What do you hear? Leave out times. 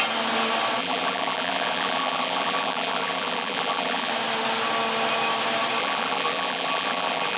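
Two-stage recycling machine running steadily: a constant machine noise with several steady tones over a hiss.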